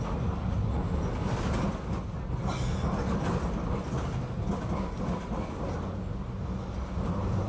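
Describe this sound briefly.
Tram running along its track.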